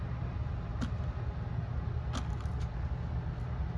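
A few faint, short taps and clicks of a wood-mounted rubber stamp being handled and pressed onto paper, over a steady low room hum.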